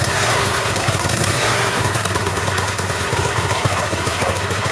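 KMZ Dnepr MT-9 sidecar motorcycle's opposed-twin engine idling through its chrome exhaust, with a steady, even beat. The restorers call the rebuilt engine fully sound.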